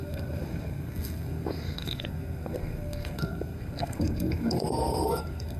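Close-up mouth noises, like chewing: soft scattered clicks, with one louder noisy burst about four and a half seconds in.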